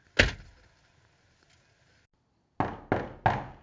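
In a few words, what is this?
car door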